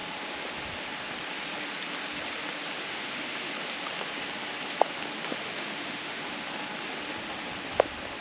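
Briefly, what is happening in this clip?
Steady rain falling, with a few louder drops tapping sharply now and then.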